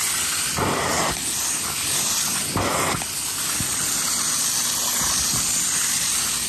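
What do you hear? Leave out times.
Hot-water extraction upholstery tool drawn over a fabric sofa cushion: a steady suction hiss, with short louder rushes of air and water several times as the tool is worked across the fabric.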